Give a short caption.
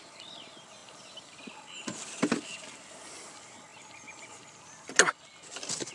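A dog playing with a stick on grass: irregular rustling and scuffling, a few sharp clicks, and dog noises.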